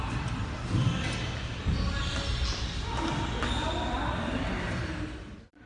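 Gym room noise with a couple of dull thuds, about a half and one and a half seconds in, and indistinct voices. The sound fades out at the end.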